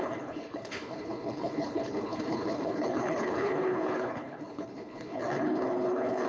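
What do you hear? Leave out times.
Simulated engine sound from the Tamiya Toyota Tundra High-Lift RC truck's multifunction control unit, played through its small speaker and rising and falling in pitch as the truck drives.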